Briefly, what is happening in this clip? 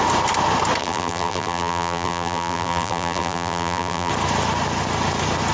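Open Seven-style sports car driving at a steady pace, its engine and road noise running together.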